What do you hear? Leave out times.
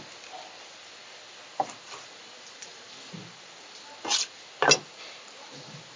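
Irregular knocks and taps of a knife and fish pieces on a plastic cutting board as a sea raven (scorpion fish) is cut up and gutted, over a steady low background noise.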